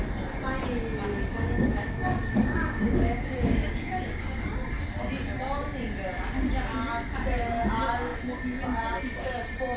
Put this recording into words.
On the train near Sandycove and Glasthule station. Train stopping, doors opening and closing.